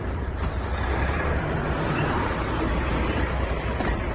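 Steady low rumble and hiss of outdoor background noise, with one sharp click near the end, as the car's door latch is opened.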